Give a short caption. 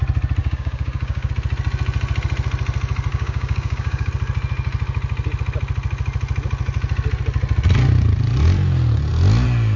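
Hero Xtreme 160R 4V's single-cylinder, four-valve engine heard at the exhaust: it idles with an even, steady beat.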